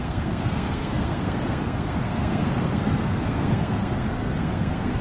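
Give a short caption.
Steady wind rumble on the microphone, mixed with the wash of ocean surf on a sandy beach.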